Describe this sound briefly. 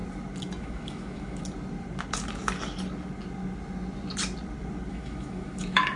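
Close wet chewing and mouth smacks of a person eating soft, juicy fruit, in short irregular clicks.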